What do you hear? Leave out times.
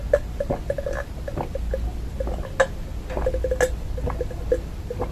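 A person gulping down a drink from a glass, close to the microphone: a steady run of soft swallows with small wet mouth clicks.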